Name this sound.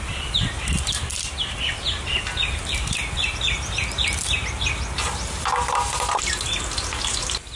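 frying oil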